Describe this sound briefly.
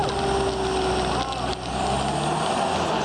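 New Holland L225 skid steer's diesel engine running under load as it works a tree stump, its pitch rising and falling.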